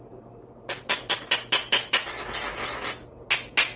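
Hand pepper grinder twisted over a pot, grinding peppercorns: a fast run of crunching clicks starting about a second in, a short continuous grind, then two sharp clicks near the end.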